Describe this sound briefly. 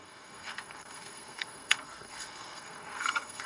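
Metal hand tools clinking against the AC compressor and its mounting as the mounting bolts are worked loose.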